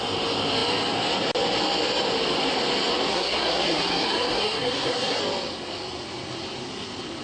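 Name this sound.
race car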